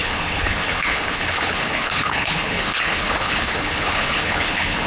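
Clear plastic bags crinkling, with a scatter of short clicks and taps as slingshots and small parts in their packaging are handled and set down, over a steady background hiss.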